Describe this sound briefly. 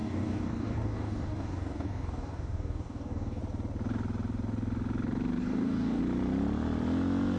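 Suzuki DR650's single-cylinder four-stroke engine running as the motorcycle is ridden, its pitch rising and falling back several times with the throttle.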